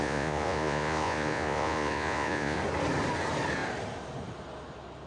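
High-speed electric multiple unit passing close by at speed: a loud rush of wheel, rail and air noise that fades quickly after about four seconds as the last car goes by.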